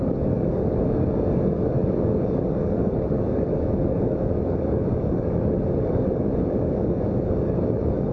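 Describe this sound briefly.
Weight-shift microlight trike in steady flight: its engine and pusher propeller drone evenly throughout, with wind rushing over the microphone.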